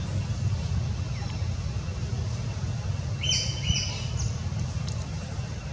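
A quick run of short, high-pitched chirps about three seconds in, over a steady low rumble of outdoor background noise.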